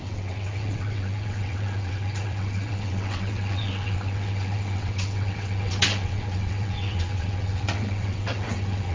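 Samsung front-loading washing machine filling with water just after its cycle is started, with a steady low hum and water running in. A few sharp clicks come through, the loudest about five and a half seconds in.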